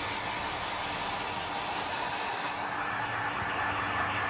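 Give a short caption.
Handheld blow dryer running steadily, blowing air over a puppy's coat: an even rushing of air with a faint steady motor hum beneath it.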